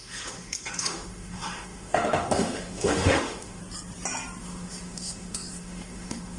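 Metal spoon clinking and scraping against a plate and a stainless steel mixing bowl while stirring steamed string beans into beaten egg and vegetables. A few louder scraping strokes come about one and a half to two and a half seconds in, then softer taps.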